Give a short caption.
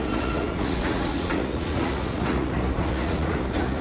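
New York City subway train pulling out of the station and running into the tunnel.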